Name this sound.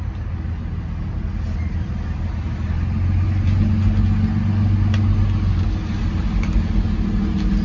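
car engine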